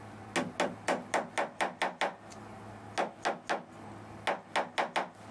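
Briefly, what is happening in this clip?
A plastic-faced fret hammer lightly tapping fret wire down into its slot in a guitar fingerboard.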